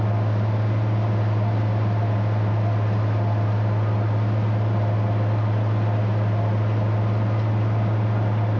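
International 1256 tractor and New Holland 790 forage harvester running steadily while chopping standing corn: a loud, even drone with a strong low hum.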